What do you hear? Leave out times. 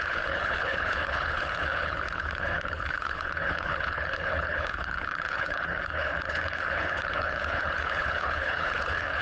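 Onboard sound of an IMCA Modified dirt-track race car's V8 engine running hard at racing speed, heard from inside the cockpit. The engine note is steady and loud, without big rises or drops in pitch.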